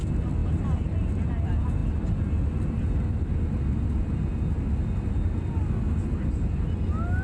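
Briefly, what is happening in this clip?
Airliner cabin noise in flight: the steady low rumble of the engines and the airflow over the fuselage, heard from a seat by the wing.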